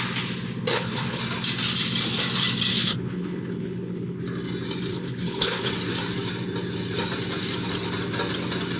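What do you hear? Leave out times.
Wire whisk beating and scraping in a stainless-steel saucepan, a fast run of metal-on-metal clinks, as a roux and milk are whisked into a béchamel.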